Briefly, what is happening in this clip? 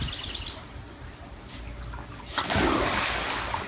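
Dogs splashing into and through swimming-pool water after a frisbee.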